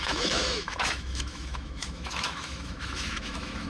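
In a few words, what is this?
paper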